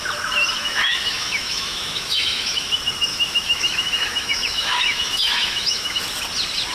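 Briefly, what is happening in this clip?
Small birds chirping and trilling again and again over a steady high hiss.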